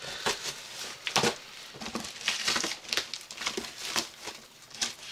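Taped cardboard box being cut and torn open by hand, with irregular scraping, cracking and tearing of cardboard and tape and some crinkling of bubble wrap.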